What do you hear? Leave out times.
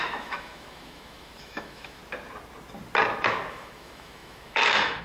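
Sharp wooden clacks of a grand piano's hammers and action parts being handled and lifted by hand. About nine scattered clicks.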